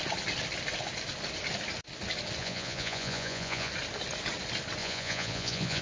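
Food cooking in a pan over a fire: a soft, steady hiss with scattered small crackles. It cuts out for an instant about two seconds in.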